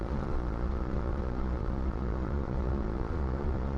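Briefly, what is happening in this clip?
A car driving at steady speed on an open road: continuous tyre and engine noise, even throughout.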